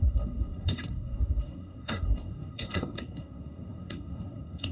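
A few faint, scattered clicks and taps of an eating utensil against a food container as a helping of mac and cheese is scooped up.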